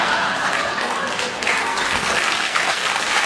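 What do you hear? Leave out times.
Studio audience applauding, a steady dense clapping reacting to a punchline.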